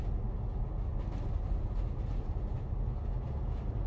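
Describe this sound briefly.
A KMB bus driving along, heard from inside the cabin: steady, low-pitched engine and road noise with no change in speed.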